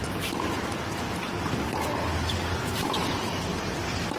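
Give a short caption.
Tennis rally on a hard court.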